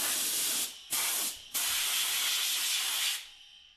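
Air-fed gravity-cup spray gun hissing in three trigger pulls: a burst of just under a second, a short burst, then a longer one of about a second and a half that cuts off.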